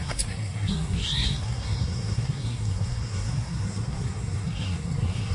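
Birds chirping a few times, mostly between a half and two and a half seconds in, over a steady high insect drone and a low background rumble.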